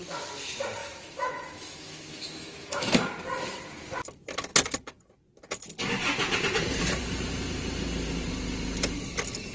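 Handling noise and sharp knocks as someone gets into a car, then the car's engine starting about six seconds in and running steadily with a low rumble.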